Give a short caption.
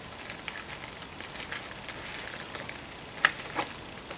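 Plastic shrink-wrap being picked at and peeled off a CD jewel case.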